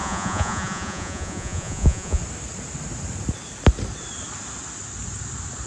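Steady high-pitched insect chorus over a low rumble of wind or handling noise, with two sharp knocks about two seconds apart in the middle.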